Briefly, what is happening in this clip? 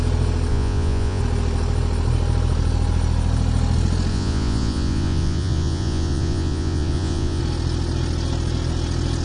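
Kubota mini excavator's diesel engine running steadily as the machine digs and swings, its note shifting slightly under hydraulic load.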